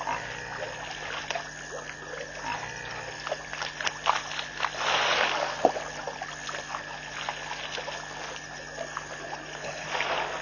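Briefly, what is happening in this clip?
Night ambience at a waterhole.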